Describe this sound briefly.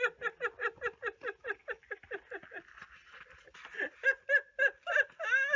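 A person laughing.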